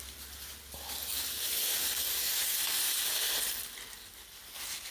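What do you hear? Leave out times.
Grass and leaves rustling and brushing close by as a gloved hand pushes through them, in several swells.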